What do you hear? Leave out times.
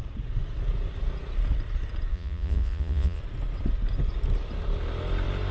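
Motor scooter running under way on a ride, with wind buffeting the microphone.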